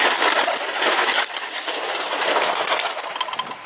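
A flock of pigeons taking off together, their wings clapping and flapping in a dense flurry that is loudest for the first second or so, then thins and fades as the birds fly off.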